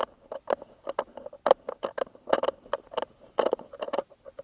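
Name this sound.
clicking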